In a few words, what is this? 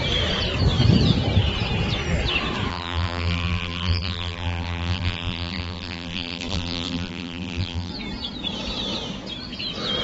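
birds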